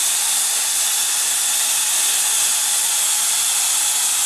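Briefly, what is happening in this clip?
CNC plasma cutting torch cutting steel plate: a loud, steady, high hiss of the plasma arc.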